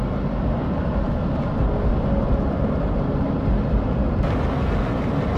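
Steady, noisy rumble of an erupting volcanic crater venting a billowing ash plume.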